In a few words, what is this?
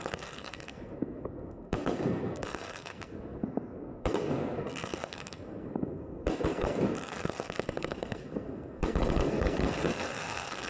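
fireworks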